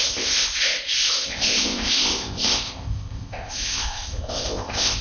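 Quick swishing and rubbing sounds, about two a second, from a martial artist's clothing and feet sliding on a wooden floor as he performs a form's strikes and steps.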